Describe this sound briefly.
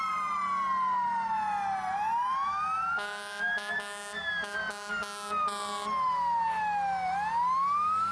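Fire truck siren wailing.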